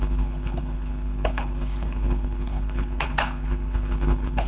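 Plastic keycaps being pulled off a Zebronics Transformer keyboard by hand and set down: scattered sharp clicks and snaps, a close pair a little past three seconds in and another pair near the end, over a steady low hum.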